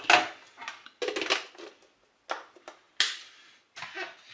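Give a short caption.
Tap water running into a stainless steel sink while rice is rinsed in a rice cooker's inner pot.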